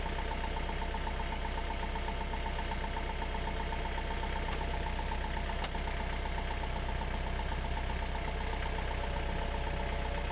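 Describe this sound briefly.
Compact tractor's diesel engine idling steadily while the front loader's hydraulics lift and curl the bucket.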